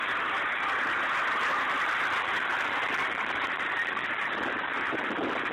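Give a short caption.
Car engine and wind noise heard from inside a car running hard on a highway, a loud steady rush.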